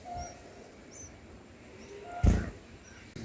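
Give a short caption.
Small birds give short high chirps again and again.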